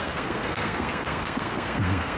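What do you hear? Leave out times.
Wood fire crackling: a steady hiss with scattered sharp pops.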